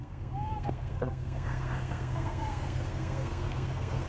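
Motorcycle engines idling steadily side by side, including the Yamaha R1's inline-four, as a low even rumble, with rain and wind noise over it.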